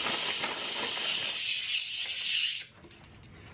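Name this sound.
laughter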